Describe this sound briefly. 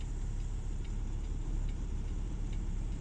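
Diesel engine idling, a steady low rumble that holds even throughout, heard from inside a truck cab.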